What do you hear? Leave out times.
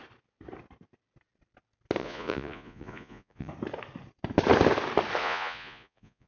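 Fireworks going off.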